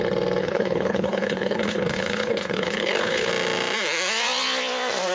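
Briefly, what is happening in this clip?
Mini RRC rally car's turbocharged four-cylinder engine held at high, steady revs with a few sharp pops.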